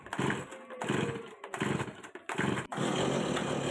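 Stihl MS 170 two-stroke chainsaw being pull-started: about five short bursts from quick pulls on the starter cord, then the engine catches about three seconds in and runs steadily.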